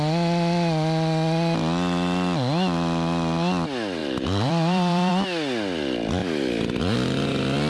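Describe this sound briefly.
Stihl two-stroke chainsaw cutting into a large tree trunk at full throttle, its pitch wavering as the chain loads up in the wood and recovers.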